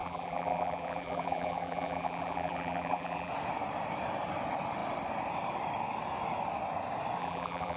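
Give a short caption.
Propane torch on a long wand, fed by hose from a propane tank, burning with a steady loud roar of flame and gas jet.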